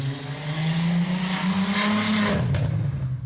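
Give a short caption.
Straight-piped VW Jetta GLI exhaust running low and steady.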